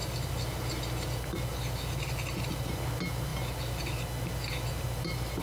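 Small wire whisk stirring flour and spices on a ceramic plate: faint, steady scratching, with three light clinks against the plate.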